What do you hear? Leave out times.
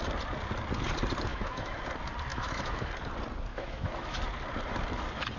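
Electric mountain bike ridden fast along a dirt trail: a steady rush of tyre and air noise with frequent small clicks and rattles from the bike.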